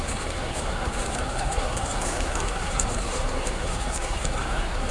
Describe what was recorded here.
mechanisches laufband für fussgänger auf stadtbrücke, morgens, soundmap nrw, - social ambiences, topographic field recordings